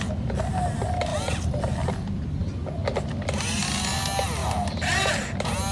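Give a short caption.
Yigong remote-control toy excavator's small electric gear motors whining in repeated bursts as the cab swings and the boom moves. Each burst rises in pitch as a motor spins up and falls as it stops.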